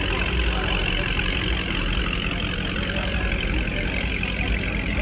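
A widebody Dodge Charger's V8 running with a deep, steady exhaust rumble as the car rolls slowly away at low speed, with no revving.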